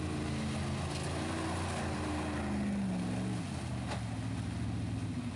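Lifted Dodge Ram pickup's engine revving hard as it drives through a mud pit, its pitch climbing for about three seconds, then dropping sharply about three and a half seconds in as the throttle comes off, and running steadily lower after that. A single short sharp knock about a second after the drop.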